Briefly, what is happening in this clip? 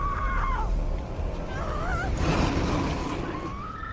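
Film soundtrack: a man being choked, gasping and straining with wavering cries.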